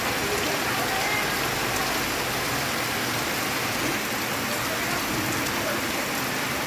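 Heavy rain falling on trees, palms and leafy vegetation: a dense, steady hiss of rain that holds even throughout.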